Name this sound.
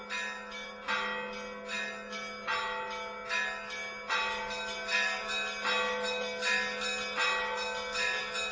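church bell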